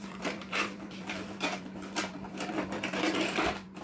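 Cardboard headphone box and its clear plastic tray being handled and pulled apart: a run of scraping, rustling scratches with one sharp, loud snap about three and a half seconds in. A steady low hum runs underneath.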